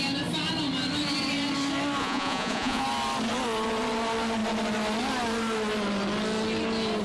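Autocross race cars' engines running hard at high revs, loud and steady, with the pitch dipping and climbing again about halfway through and once more a couple of seconds later.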